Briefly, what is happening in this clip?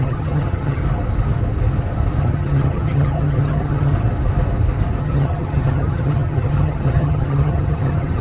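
Steady low drone of a ship underway, its engine running with a faint steady hum, unchanged throughout.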